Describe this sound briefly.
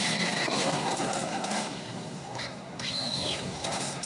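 Brushless electric motor of a Traxxas Stampede VXL RC monster truck whining, its pitch rising and falling with the throttle as the truck speeds up and slows.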